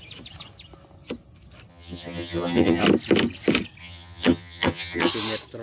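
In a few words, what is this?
clicks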